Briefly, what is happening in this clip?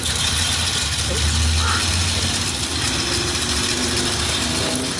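Small electric drive motors and Meccano gear train of a model traction engine whirring steadily as it drives along, its pitch shifting a little, over a low rumble.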